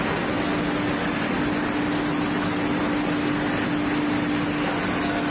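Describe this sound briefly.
ERW steel tube mill running: a steady, loud machinery noise from the roll stands and their drives, with an even hum and a high hiss that never change.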